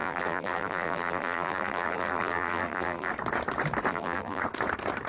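A crowd applauding steadily, thinning out near the end.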